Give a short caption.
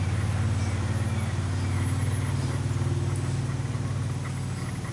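A steady low engine-like hum that swells and fades slowly, under a thin, high, continuous insect drone.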